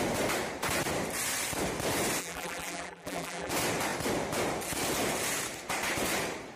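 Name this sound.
fireworks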